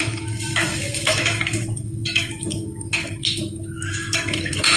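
Vinegar splashing and dripping from a glass bottle onto raw chicken pieces on a plate, in irregular small splashes over a steady low hum, with a sharp click near the end.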